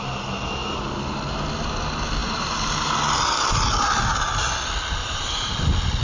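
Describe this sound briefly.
Rush of air and road noise picked up by a camera riding on a fast RC car.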